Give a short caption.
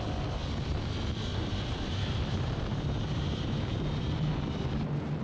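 Sport motorcycle engine running hard at speed on track, heard from an onboard camera with heavy wind rush over the microphone.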